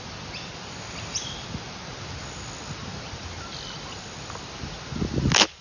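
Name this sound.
toy gun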